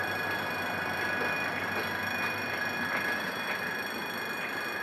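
Passenger coaches of a diesel-hauled train rolling past close by as the train pulls out of the station, a steady rumble of wheels on rail with faint clicks at the rail joints and a thin steady squeal from the wheels.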